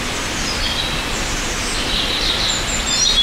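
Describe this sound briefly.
Birdsong: a steady run of high chirps and quick trills, one phrase after another, over a faint background hiss.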